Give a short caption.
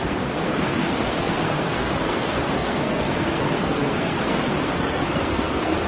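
Ocean surf breaking on a beach.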